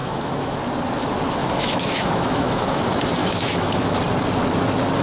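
Beef patties and bread sizzling steadily on a flat-top griddle, with paper crinkling briefly twice as cheese slices are peeled off their sheets.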